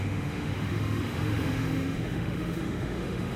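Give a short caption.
Road traffic: a steady low engine hum.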